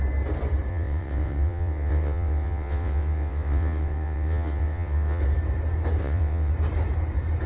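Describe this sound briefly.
Nagara River Railway diesel railcar running along the track.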